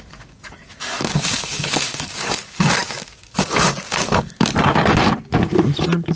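Plastic bags rustling and crinkling and a hard plastic storage tub being knocked and shifted by hand while rummaging on a shelf, with a few sharp knocks among the irregular rustling.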